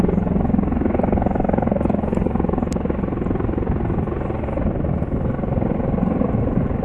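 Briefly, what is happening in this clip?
Two Royal Navy display helicopters flying together in formation, their rotors and turbine engines making a steady noise.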